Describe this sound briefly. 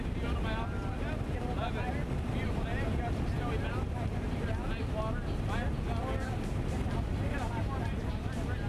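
A jump plane's engine droning steadily inside the cabin during the climb, with wind noise and muffled voices of passengers talking over it.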